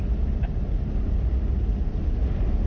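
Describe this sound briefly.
Cabin noise of a car driving along a sandy desert dirt track: a steady, loud low rumble of engine, tyres and road.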